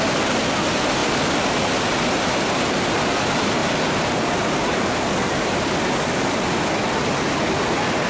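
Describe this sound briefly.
Iguaçu Falls, a massive waterfall pouring, heard from close beneath it: a loud, steady, even rush of falling water and spray.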